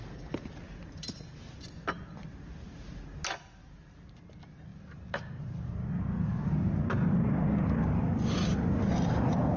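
Wine poured from a bottle into a glass for about four seconds, starting around the middle. Before it, scattered light clicks and taps of glass on a counter.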